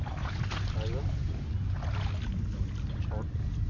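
Wind buffeting the microphone with a steady low rumble. A man makes a few short murmured "ừ" sounds near the start and about a second in.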